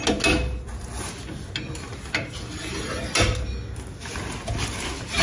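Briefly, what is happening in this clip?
Slide hammer pulling a front wheel hub out of an aluminum steering knuckle.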